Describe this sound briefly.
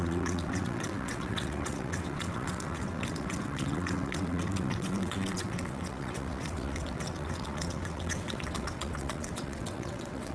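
Opossum eating yogurt: a steady, dense, irregular run of small mouth clicks.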